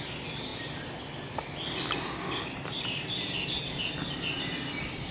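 Dawn chorus in woodland: several birds singing at once, with many short, high chirps and repeated falling notes overlapping over a faint steady hiss.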